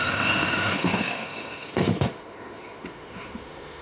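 Induction cooker coil buzzing with a steady high-pitched whine while it heats an enamelled iron pot, a buzz that comes from running on rectified mains with no smoothing. The buzz fades out about one and a half seconds in, and a metal pot clanks as it is handled about two seconds in.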